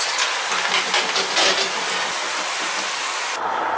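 Chana dal batter deep-frying in hot ghee in a kadai on medium flame: a steady sizzling hiss. A few sharp clicks rise over the hiss, the loudest about one and a half seconds in.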